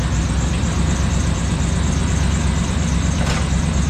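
One-ton Chevy van engine idling steadily, with one short click about three and a half seconds in.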